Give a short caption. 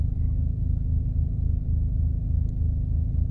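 A 4x4's engine running low and steady at crawling speed, heard from inside the cab, with frequent rattles and clicks from the body and loose items as it rides over rough rocky ground.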